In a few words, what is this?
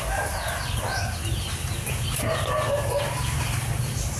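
animal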